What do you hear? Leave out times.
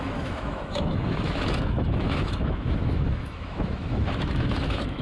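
Mountain bike rattling down a flight of stairs.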